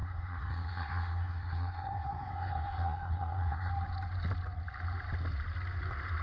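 Nacra 17 catamaran sailing: water rushing past the hulls over a steady low rumble, with a faint whistling tone that fades out a little past halfway and a couple of brief knocks near the end.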